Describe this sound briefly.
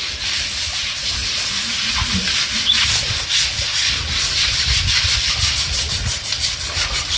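A brush scrubbing the wet hide of an Asian elephant at its bath.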